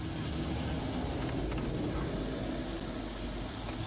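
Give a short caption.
Steak, mushrooms and onions sizzling in a frying pan on a portable gas stove, with a few light utensil clicks against the pan. Under it.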